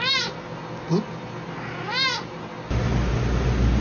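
A cat meowing twice, about two seconds apart: two short high meows, each rising and then falling in pitch.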